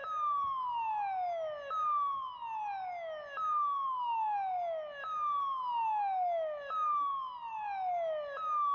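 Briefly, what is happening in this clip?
Dam warning siren sounding loudly from a horn loudspeaker.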